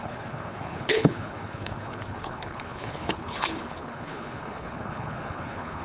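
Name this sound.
crossbow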